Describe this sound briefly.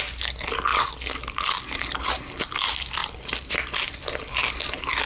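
Close-miked chewing of crispy fried food, with irregular crackling crunches and wet mouth sounds.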